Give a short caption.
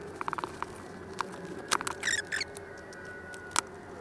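Hobby knife blade cutting a paper label out of the control holes in a plastic box lid: faint scratching and light clicks.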